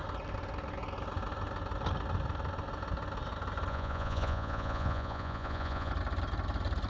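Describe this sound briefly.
Powertrac Euro 47 tractor's diesel engine running steadily as it pulls a cage-wheeled puddler and leveler through a flooded paddy field.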